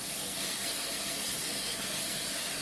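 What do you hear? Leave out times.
Electric pet clippers running steadily as they trim a cocker spaniel's coat.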